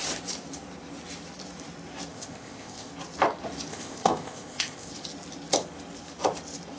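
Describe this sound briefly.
Metal bar clamps clinking and clicking as they are handled and tightened across a glued-up board, a dozen or so scattered sharp knocks, some ringing briefly, over a steady low hum.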